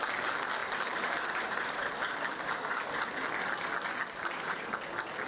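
Audience and choir applauding, many hands clapping steadily together.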